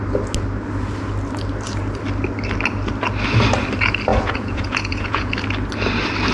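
Kitchen knife slicing through a cooked cheese sausage on a plastic cutting board, then the fibrous casing being peeled off a slice: scattered small clicks, crunches and scrapes over a steady low hum.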